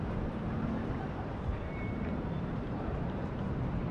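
Steady outdoor city and wind rumble, with the low drone of a canal tour boat's engine that fades out about a second in.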